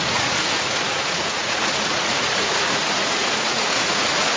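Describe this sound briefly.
Heavy rain pouring steadily onto a waterlogged road.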